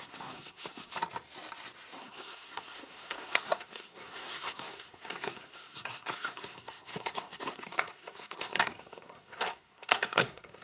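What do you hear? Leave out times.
Kitchen paper towel rubbed and wiped over the plastic body of a model locomotive to dry it after cleaning.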